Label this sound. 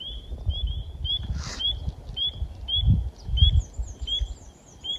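bird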